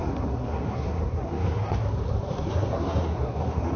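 Wind buffeting the microphone in a steady low rumble, over gentle sea water lapping at a rocky shore with a few faint small splashes.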